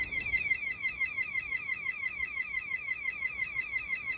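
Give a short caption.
Newly fitted Orisec external alarm siren sounding in a bell test.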